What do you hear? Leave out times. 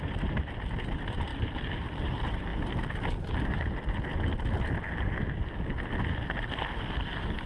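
Wind rushing over a GoPro's microphone as a mountain bike descends fast on a gravel forest track, mixed with the bike's tyre noise and rattle over the stones.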